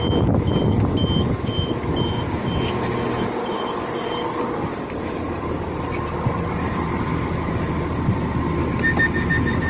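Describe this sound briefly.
Class 170 Turbostar diesel multiple unit at a platform: its doors beep a pulsed warning as they open.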